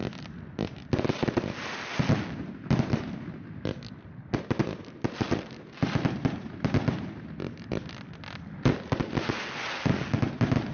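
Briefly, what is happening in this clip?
A consumer fireworks cake firing in quick succession.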